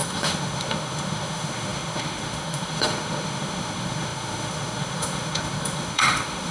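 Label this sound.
spoon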